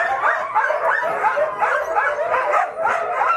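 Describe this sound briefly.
A chorus of many harnessed sled dogs barking and yipping nonstop, the noise of a team waiting in harness to start a run.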